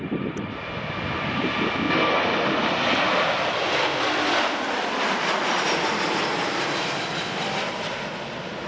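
Airbus A350-900's Rolls-Royce Trent XWB jet engines at takeoff thrust as the airliner climbs out overhead: a loud, broad jet roar that swells about one and a half seconds in, stays loudest through the middle, then eases as the aircraft moves away. Wind buffets the microphone at first.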